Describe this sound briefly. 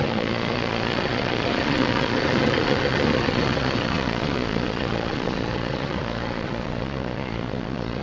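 A car driving past on a dirt track.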